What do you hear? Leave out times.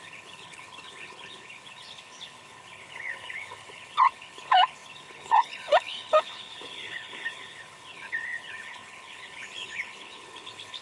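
Wild turkey calls.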